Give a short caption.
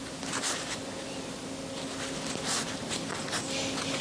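Crochet hook drawing yarn through stitches close to a clip-on microphone: irregular scratchy rustles and small clicks, one after another.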